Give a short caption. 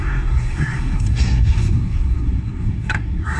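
Sharp plastic clicks and snaps from a Worx Pegasus folding work table being handled, its parts and clamp being set in place.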